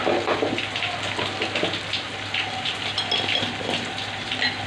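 Sliced onions and garlic frying in hot oil in a pan, a steady sizzle with scattered small crackles and pops.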